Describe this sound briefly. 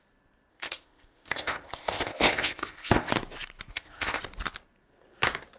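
Plastic jumbo felt-tip markers clicking and clattering against each other as a handful is gathered up and shuffled in the hands.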